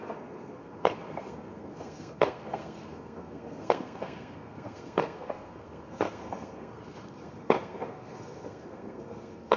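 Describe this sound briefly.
Fireworks and firecrackers going off.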